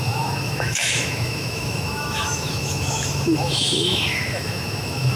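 Dry leaf litter rustling and crunching under macaque monkeys moving on it: one loud, sharp crunch about half a second in, and a longer rustle a little past the middle. A faint steady insect drone runs underneath.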